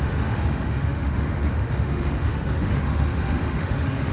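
A car driving through a sandstorm: a steady, deep rumble of road and wind noise.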